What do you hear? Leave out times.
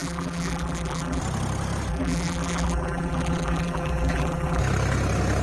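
Swaraj 855 4x4 tractor's diesel engine running steadily under load while pulling an 11-tine cultivator through the soil in four-wheel drive; the sound slowly grows louder.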